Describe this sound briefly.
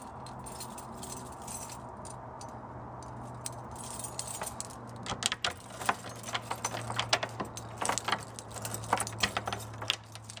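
Keys jangling and rattling in quick metallic clicks over a steady low hum.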